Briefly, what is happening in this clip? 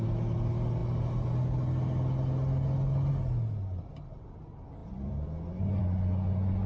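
1949 Rover P3's engine pulling steadily with its note slowly rising, heard from inside the car.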